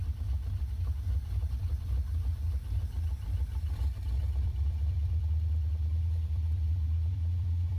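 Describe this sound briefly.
Carbureted V8 engine with a Holley four-barrel carburetor idling, the throttle worked by hand at the carburetor.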